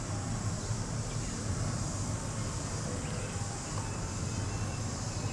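Steady outdoor ambience: a constant high-pitched insect drone over a low rumble, with a few faint short tones scattered through it.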